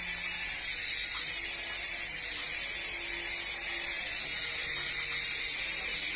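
Small remote-control toy helicopter in flight: its electric motor and rotor blades whirring with a steady, high-pitched whine.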